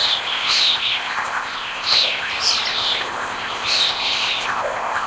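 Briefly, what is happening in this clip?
A stream flowing steadily.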